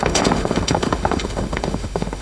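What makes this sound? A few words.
footsteps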